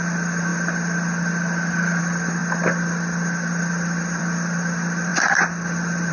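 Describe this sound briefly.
Electric arc welding on steel.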